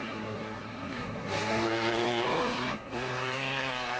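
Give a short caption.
Several small-engined mini stock cars racing together round a tight oval, their engines running hard with tyre and road noise.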